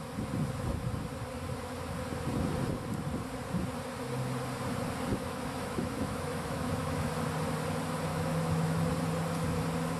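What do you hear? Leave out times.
A honeybee swarm buzzing: a loud, steady hum of a great mass of bees in flight as the colony swarms out of its hive.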